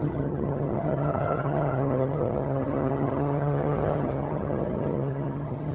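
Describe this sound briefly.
BMW M2's turbocharged 3.0-litre straight-six heard from inside the cabin on a hard track lap, rising and falling in pitch again and again as it accelerates, shifts and slows for corners, over road and tyre noise.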